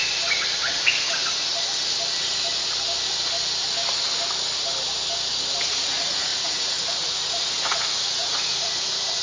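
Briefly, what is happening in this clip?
Steady insect chorus, a high even hiss, with a faint low note pulsing at an even pace. Three brief clusters of short chirps stand out above it.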